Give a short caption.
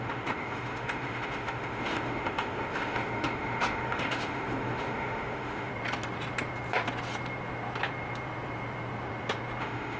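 Close-up handling of an Apple MagSafe Charger's packaging: the cardboard box opened, the charger slid out of its paper wrap and its cable unwound, giving scattered taps, clicks and paper rustles.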